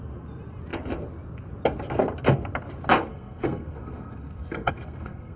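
Car keys jangling and clicking in a trunk lock, then the trunk lid unlatching and lifting open: a run of sharp clicks and metallic clunks, the loudest about one and a half and three seconds in.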